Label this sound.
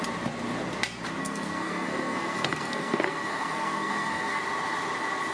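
machine hum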